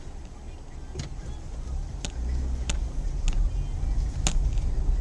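A car driving, heard from inside the cabin: a steady low rumble of engine and road noise, with scattered sharp clicks and ticks.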